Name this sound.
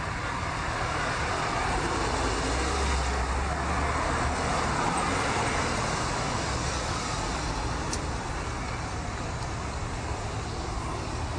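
car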